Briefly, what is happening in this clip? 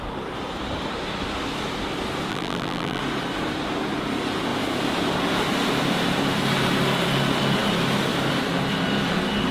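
Four Winns 248 Vista sports cruiser with a Volvo Penta KAD32 diesel sterndrive running past at planing speed: a steady engine drone under the rush of hull and wake water, with wind noise.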